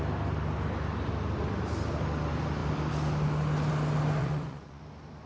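Steady low mechanical drone with a constant hum, like machinery or an engine running. It drops sharply to a much quieter level near the end.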